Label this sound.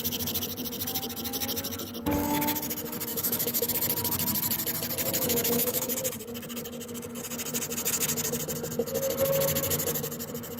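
sandpaper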